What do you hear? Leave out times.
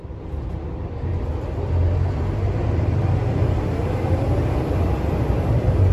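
Scania K320UA articulated bus's rear-mounted five-cylinder diesel and drivetrain, heard from inside the passenger cabin while driving.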